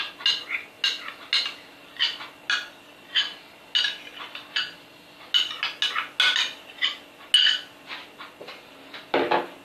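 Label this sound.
spoon and bowl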